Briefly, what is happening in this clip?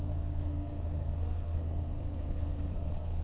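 Cabin noise aboard a 1992 Orion V transit bus at cruising speed: its Detroit Diesel 6V92TA two-stroke V6 diesel running steadily under a low road rumble.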